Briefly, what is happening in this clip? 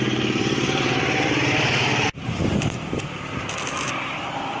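Electric grinder working steel.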